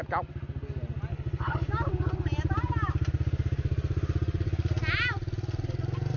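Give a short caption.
Kite hummer, a taut vibrating strip on the kite's bow, buzzing in a strong wind.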